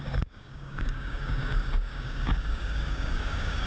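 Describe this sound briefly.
Nautica 41 powerboat running at speed: engine drone under a loud rush of water and spray, with wind noise buffeting the microphone.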